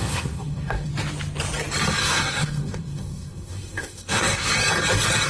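Metal rubbing faintly as the transmission output shaft nut is threaded onto the shaft by hand. About four seconds in, a tool is fitted over the nut and turned, giving a louder, continuous metal scraping as the nut is snugged up.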